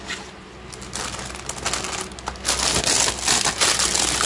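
Plastic bags and paper crinkling and rustling as the contents of a model kit box are handled. The rustling starts about a second in and grows louder and busier about halfway through.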